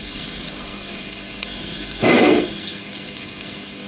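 A faint tick, then a short scrape about half a second long a little past halfway: the steel lathe tool and rusty steel disc being shifted on the milling machine table.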